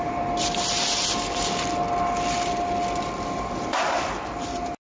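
Steel balls and plastic spacer blocks being pushed by hand along the raceway of a slewing ring bearing: a rubbing, rolling rattle in bursts, with a louder knock about four seconds in.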